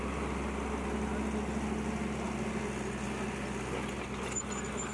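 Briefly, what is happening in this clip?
Caterpillar E120B hydraulic excavator's diesel engine running steadily close by.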